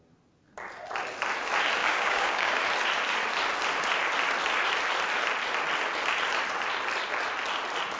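Audience applauding, breaking out suddenly about half a second in and tapering off near the end.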